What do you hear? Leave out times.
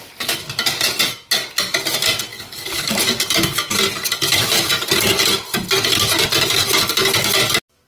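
Metal utensil stirring milk, flour and pudding powder in a stainless steel pot, clinking and scraping against the pot. The custard cream mix is being combined before cooking.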